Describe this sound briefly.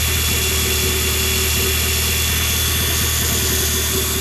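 Mazda B3 four-cylinder engine idling steadily on an engine dyno stand, running unloaded on its first start with the hydraulic dyno disconnected.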